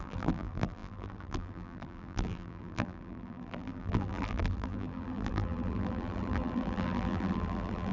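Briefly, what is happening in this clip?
A motor vehicle engine running.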